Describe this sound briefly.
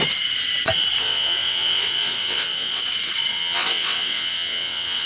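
Helle Temagami knife shaving feather curls off a wooden stick.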